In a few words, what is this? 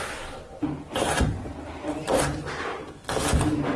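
knife chopping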